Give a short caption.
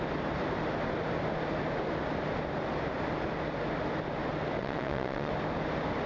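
Open weight-shift microlight trike in level flight: its engine drones steadily under a constant rush of air over the strut-mounted microphone, with no change in pitch or level.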